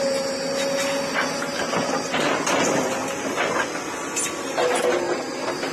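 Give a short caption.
JCB 3DX backhoe loader working, its diesel engine running at a steady pitch, with several sharp knocks and clanks from the bucket and linkage as it digs and dumps soil.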